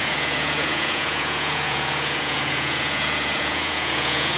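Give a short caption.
Belarus 510 tractor's four-cylinder diesel engine running steadily under load while pulling a heavily loaded sugarcane trolley.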